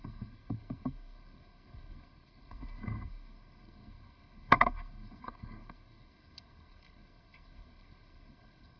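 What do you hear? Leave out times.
Knocks, taps and rustles of a person moving and handling fishing gear in a canoe.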